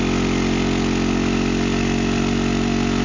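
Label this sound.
ATV engine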